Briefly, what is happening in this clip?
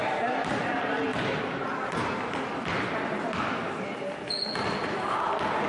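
Sounds of a youth basketball game in play: a basketball bouncing on a hardwood gym floor, repeated short high sneaker squeaks, and the voices of players and spectators calling out.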